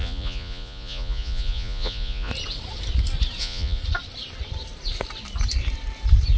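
Birds chirping repeatedly in short, high, falling notes, with a low rumble rising about six seconds in.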